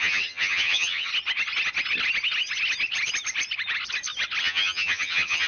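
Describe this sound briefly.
Yellow-vented bulbul calls playing as a loud, unbroken stream of chirps. This is a lure recording (pikat) meant to draw wild bulbuls in for trapping.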